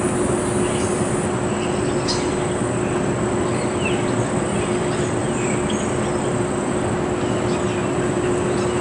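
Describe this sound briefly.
Steady outdoor ambience with a constant low hum, overlaid by a high insect buzz.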